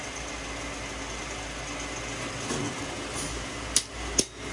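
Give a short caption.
Hand hammer striking a Fiat 640 tractor's steel clutch disc in sharp metallic blows: a few scattered strikes.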